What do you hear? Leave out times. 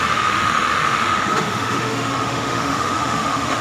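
Tractor engine running steadily while pulling a seed drill during sowing, with a steady high whine.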